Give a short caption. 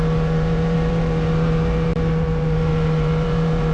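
Mazda Miata race car's four-cylinder engine running hard under load, heard from inside the cabin.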